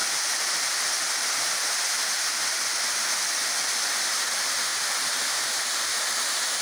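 A thin waterfall pouring down a rock face: a steady, even rush of falling water.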